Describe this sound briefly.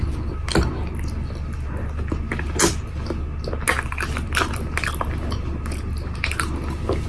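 Close-up chewing of a mouthful of pork pata estofado (braised pork hock), with many small, irregular wet mouth clicks.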